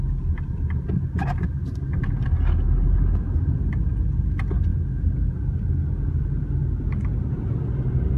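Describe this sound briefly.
Steady low engine and road rumble heard from inside a moving car's cabin.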